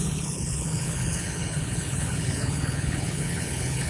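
Steady low rumble of street traffic and engines, with a constant hiss over it.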